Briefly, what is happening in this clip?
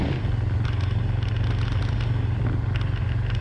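Suzuki Thunder 250 motorcycle under way, its engine running beneath wind noise on the microphone.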